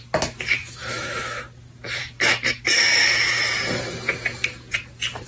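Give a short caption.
Scattered light clicks and knocks from a lacrosse stick being handled.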